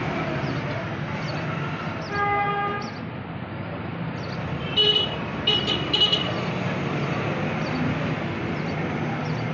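Street traffic with a vehicle horn: one short toot about two and a half seconds in, then three quick, higher-pitched beeps around five and a half seconds in, over a steady background of traffic.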